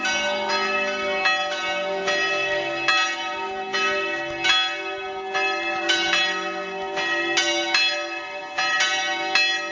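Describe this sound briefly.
Several church bells pealing together, a steady run of overlapping strokes of a few different pitches ringing on without a break.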